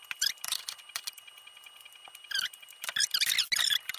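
Aluminium tripod legs clicking and rattling as they are handled and spread apart, in irregular bursts that are busiest near the end, over a faint steady high whine.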